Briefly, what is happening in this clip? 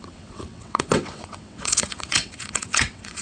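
Glossy glitter slime squeezed and kneaded by hand, giving irregular sticky crackles, clicks and small pops.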